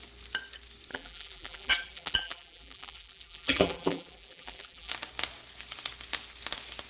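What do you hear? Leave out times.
Spiced tin fish and coconut mixture tipped into a frying pan of onions, chillies and curry leaves frying in oil and mixed in by hand.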